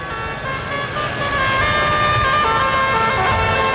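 Sustained instrumental chords with a reedy, organ-like tone: several notes held together, moving to new pitches a few times and growing slightly louder.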